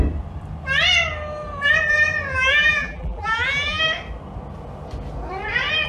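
A cat meowing repeatedly: about five separate meows, each bending up and down in pitch, two of them close together in the middle. A short sharp knock sounds at the very start.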